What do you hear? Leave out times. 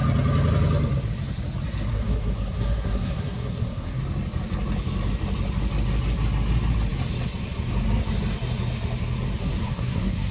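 Side-by-side UTV engine revving in repeated bursts, its pitch climbing and dropping away, as it works through deep ruts of snow and wet sand.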